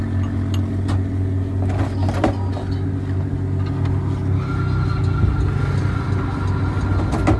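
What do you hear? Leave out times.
Commercial two-group espresso machine's pump running with a steady low hum while a shot brews, with a few knocks and a sharp click from cups and the machine.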